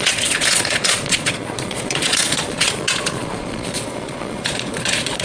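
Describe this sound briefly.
Foil seasoning sachets from Maggi curry instant noodles crinkling and crackling as they are shaken and squeezed empty over a pot, a dense run of rapid clicks that rises and falls in bursts.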